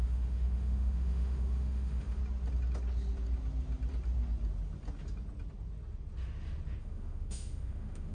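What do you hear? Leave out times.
Autosan Sancity M12LF city bus's diesel engine and drivetrain heard from the driver's cab while under way: a heavy low rumble whose pitch rises and falls several times as the bus accelerates and eases off.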